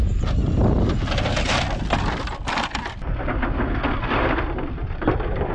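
Gravel crunching and clattering under a Traxxas Stampede RC truck as it tumbles over on rocky dirt, over a heavy wind rumble on the microphone.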